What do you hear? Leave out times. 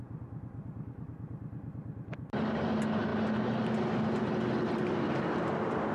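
V-twin motorcycle engine idling at a stop, a quiet low even pulse.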